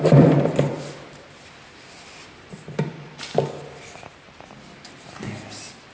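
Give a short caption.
Black plastic vacuum extension tubes knocking and clicking against the body of a Bosch GAS 15 vacuum cleaner as they are pushed into its holder clips. There are a run of irregular knocks.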